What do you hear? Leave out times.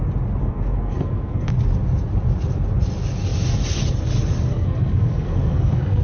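A car's engine and tyre noise heard from inside the cabin while driving.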